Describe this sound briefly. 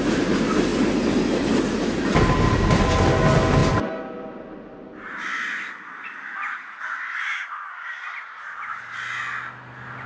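A loud rolling rumble.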